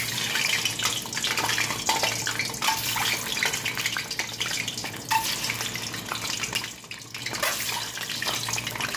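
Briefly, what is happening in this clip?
Peeled hard-boiled eggs going one after another into hot oil in a metal wok, the oil sizzling with dense crackling and a few sharper pops. The eggs are scored with a knife to keep them from bursting in the oil.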